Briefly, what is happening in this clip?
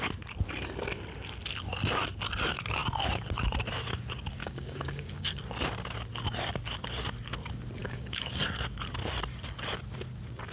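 Blended ice crunched and chewed in the mouth: irregular crisp crunches.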